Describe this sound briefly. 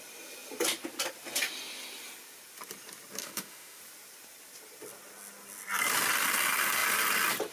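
Tri-ang model diesel shunter handled with a few light clicks and knocks.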